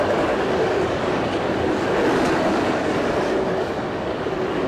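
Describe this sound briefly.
Autorack freight cars passing at speed: a loud, steady rumble and rattle of steel wheels on the rails.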